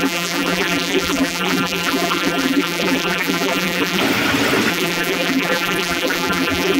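Heavy rain falling steadily on puddles over bare earth: an even hiss dotted with the ticks of individual drops hitting the water.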